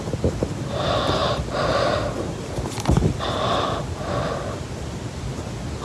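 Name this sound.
breathing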